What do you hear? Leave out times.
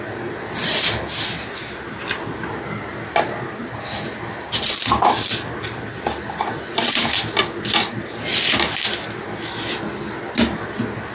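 Kitchen knife cutting red onions into large pieces on a plastic cutting board: irregular cuts and taps on the board.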